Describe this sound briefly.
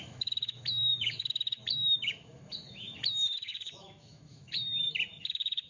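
A female prenjak calling.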